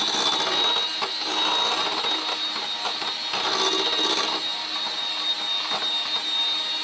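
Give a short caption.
Electric hand mixer (FIRST brand) running steadily, its twin wire beaters whirring through thick waffle batter in a glass bowl, with irregular light clicks and scrapes as the beaters touch the bowl.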